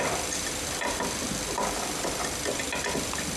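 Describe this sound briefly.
Light, irregular clicks and taps of metal parts being handled: hands working over a linear guide rail mounted on an aluminium C-beam.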